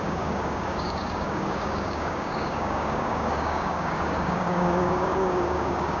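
Outdoor dawn ambience: a steady low background rumble with a few faint high bird chirps, and a low buzz that swells for a couple of seconds about halfway through.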